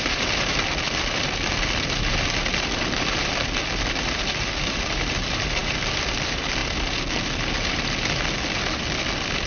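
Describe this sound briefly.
Steady noise inside a car driving on a wet highway in a rainstorm: rain on the windshield and body mixed with tyre and engine noise, unbroken and even.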